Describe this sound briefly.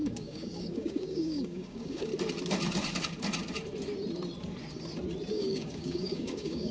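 Red Chinese owl pigeons cooing continuously, low warbling coos overlapping one another, over a repeated thin high chirping. A few sharp clicks stand out.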